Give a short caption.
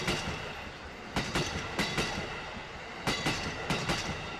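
JNR Class D51 steam locomotive D51 200 blowing a long, chord-like steam whistle as it approaches, louder as it nears.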